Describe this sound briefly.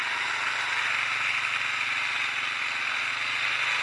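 ATV (quad bike) engine running steadily as it is driven slowly over rough ground.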